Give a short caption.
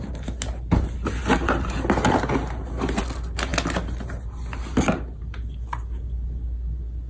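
Cardboard snack box being opened by hand: tearing, scraping and rustling of cardboard and paper.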